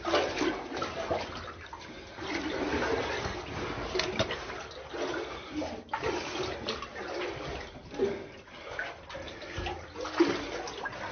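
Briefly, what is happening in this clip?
Legs wading through knee-deep floodwater in a mine tunnel, the water sloshing and splashing in irregular surges with each stride.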